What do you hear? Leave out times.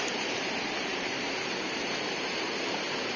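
Steady rushing of river water.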